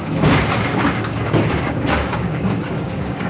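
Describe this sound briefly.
Mine-train ride car rumbling steadily along its track, with irregular metallic clanks and rattles.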